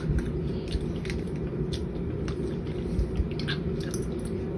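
A person eating Jello fast: wet chewing and irregular mouth smacks, over a steady low background hum.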